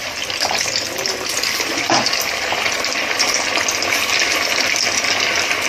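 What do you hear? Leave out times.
Poha pakoras deep-frying in hot oil in a kadai.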